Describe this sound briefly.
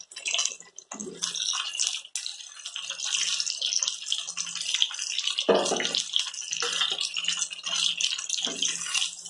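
Chicken drumstick deep-frying in hot oil in a kadai: a steady sizzle with constant crackling and popping. A few knocks and scrapes come from a slotted spatula turning the piece.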